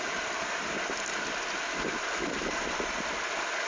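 Steady rushing noise, with soft rustling and scratching as a fishing net is handled close by.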